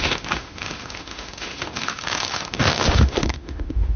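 Close, irregular rustling and crinkling handling noise in uneven bursts, loudest at the very start and again about two to three seconds in, as hands work a plastic refill tube onto the nipple of a new toilet fill valve inside the tank.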